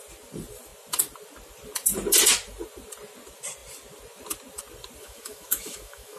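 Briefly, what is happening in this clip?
Small metal magnetic balls clicking and snapping together as they are pressed onto and bent into a shape by hand: scattered sharp clicks at an uneven pace, with a handful of louder snaps.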